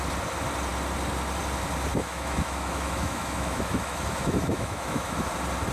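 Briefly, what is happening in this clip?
John Deere 4440's turbocharged six-cylinder diesel idling steadily, with scattered crunching footsteps in snow.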